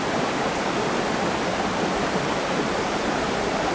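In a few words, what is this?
river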